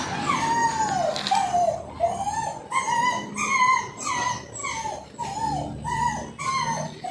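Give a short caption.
A dog whining and whimpering.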